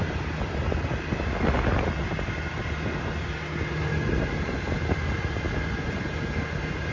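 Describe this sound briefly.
Can-Am Maverick XMR Turbo side-by-side's turbocharged three-cylinder engine running as it drives along a gravel road, heard from the open cab. Pitch and loudness rise and fall with the throttle.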